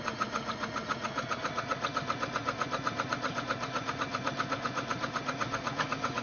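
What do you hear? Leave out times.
Bernina 117-K sewing machine stitching at a steady speed: a fast, even ticking of the needle mechanism over a steady motor hum.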